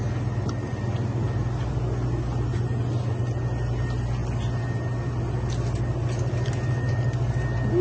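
Steady low hum of a small shop's refrigeration and ventilation, with a faint steady high whine and a few light clicks. Near the end a short tone rises and then holds.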